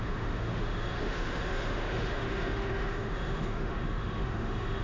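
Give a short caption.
Diesel engine of a 2003 Pierce Dash fire truck running steadily under way, heard inside the cab.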